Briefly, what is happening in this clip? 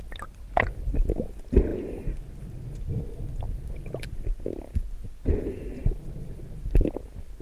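Muffled underwater rumble heard through an action camera's waterproof housing, with frequent short knocks and clicks as a freediver swims and handles a speared fish and spear gear.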